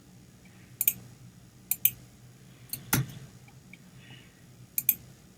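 Computer mouse button clicking about five times, faint and sharp, most clicks heard as a quick press-and-release pair.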